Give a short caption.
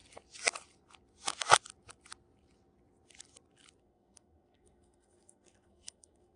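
Plastic film crinkling and cardboard packaging rustling and tapping as a smartphone is wrapped and put back in its box by hand. It comes in short, scattered bursts with quiet gaps.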